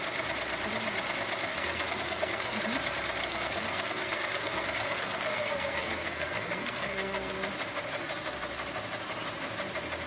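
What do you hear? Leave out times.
Serger (overlock sewing machine) running steadily at speed as fabric is fed through it, an even hum with a fast, fine stitching rattle.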